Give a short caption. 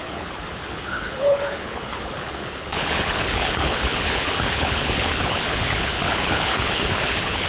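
Steady rain falling.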